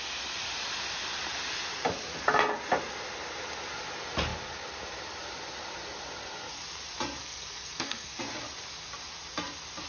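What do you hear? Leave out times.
Sausage, peppers, onions and potatoes sizzling on a hot flat-top griddle, a steady frying hiss broken by sharp scrapes and taps of a metal spatula on the griddle plate.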